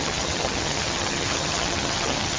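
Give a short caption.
Steady rushing noise of a bicycle ride through rain on a wet paved path.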